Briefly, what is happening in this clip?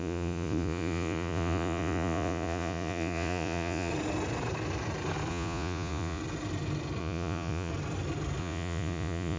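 A 3/4 inch scale live-steam Sentinel steam waggon model running steadily along, its small steam engine giving a continuous fast, even beat.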